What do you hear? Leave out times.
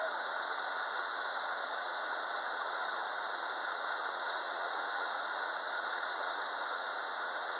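Whitewater river rapids rushing over boulders: a steady, unbroken hiss of fast water.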